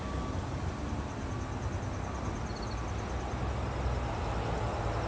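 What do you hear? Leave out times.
Outdoor background noise.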